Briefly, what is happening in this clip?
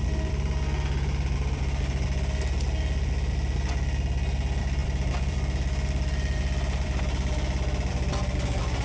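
Bobcat skid-steer loader's engine running steadily under load while its forklift forks dig out and lift shrub roots.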